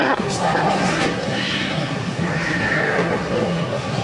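Indistinct chatter of visitors echoing in a large museum hall. A loud rushing noise cuts off abruptly just after the start, and a short high call that rises and falls is heard about two and a half seconds in.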